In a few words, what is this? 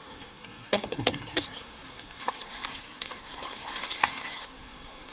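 fish splashing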